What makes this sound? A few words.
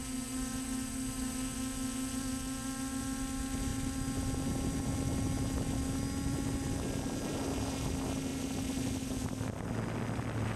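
drone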